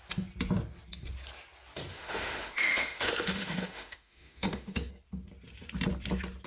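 Small metal clinks, taps and rustling of a Torx bit and Wabco air suspension compressor parts being handled during disassembly, with a louder scrape about two and a half seconds in.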